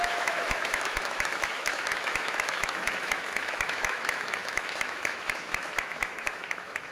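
Audience clapping, a dense patter of many hands that thins and fades away near the end.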